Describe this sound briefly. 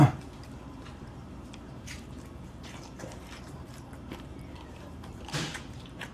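Fried chicken drumsticks being bitten and chewed close to the microphone: scattered short crunches and mouth smacks.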